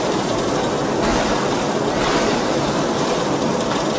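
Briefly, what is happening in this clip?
D53K CNC radial-axial ring rolling mill running as it rolls a red-hot metal ring: a loud, steady mechanical rumble with a constant hum and a few scattered knocks.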